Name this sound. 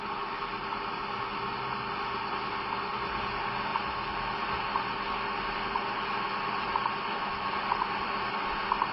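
shortwave radio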